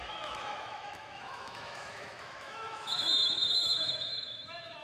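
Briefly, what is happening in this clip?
Basketball dribbling on a gym floor under steady crowd chatter in a large hall.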